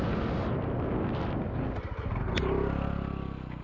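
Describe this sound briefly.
Motor scooter engine running while the scooter is ridden, with heavy road noise on the microphone.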